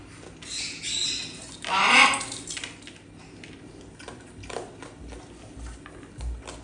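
Parrot squawking several times in the first half, then giving a short clear whistle near the end. Scattered small clicks and crunches come from a raccoon eating dry kibble from a steel bowl.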